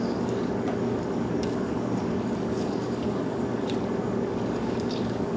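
Lime halves squeezed by hand, with faint squishes and drips of juice into a food processor bowl, over a steady low hum of room noise.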